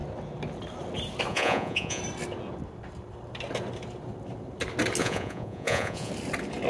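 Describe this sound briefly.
Skateboard wheels rolling on a concrete bowl in a steady rumble.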